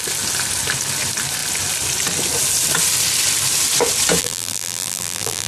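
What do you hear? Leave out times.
Sliced onions, chopped tomatoes and green chillies sizzling steadily as they fry in oil in a large black karahi.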